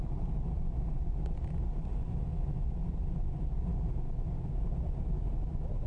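Steady low rumble of a car driving on the highway, heard from inside the cabin: road and engine noise.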